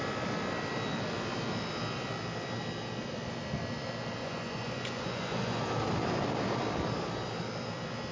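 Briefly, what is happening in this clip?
Heil packaged HVAC unit running.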